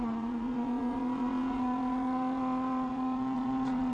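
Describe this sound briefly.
Honda Cup race car's engine heard from inside the cabin at full throttle.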